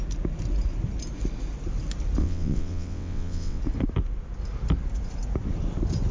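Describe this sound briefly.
Metal climbing gear (carabiners and quickdraws on a harness) clinking and jingling in short irregular bursts as the climber moves up the rock, over a steady low rumble of wind on the microphone.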